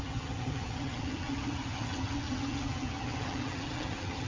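Car running: a steady low rumble of engine and road noise with a constant hum.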